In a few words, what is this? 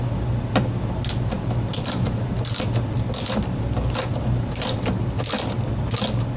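ratchet wrench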